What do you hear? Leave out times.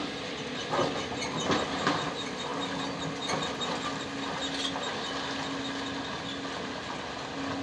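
Kobelco 220-class hydraulic excavator running under load as it digs broken rock, a steady engine drone with a pitched hum that comes and goes.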